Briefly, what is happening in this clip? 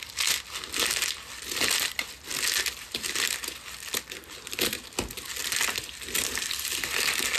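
Handfuls of thin cut soap slivers crushed and squeezed between the fingers: a crisp crackling crunch in many repeated squeezes.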